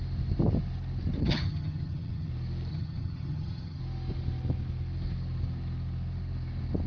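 Compact telescopic loader's engine idling steadily, with a sharp clank about one and a half seconds in. Near the end it revs up and gets louder and uneven as the loader moves in on the log again.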